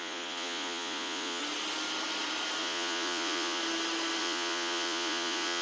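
A Preethi Diamond mixer grinder's universal motor runs with no jar fitted on a freshly replaced bearing, giving a steady high whine. The pitch steps up about three seconds in as the speed switch is turned. The speed is all good.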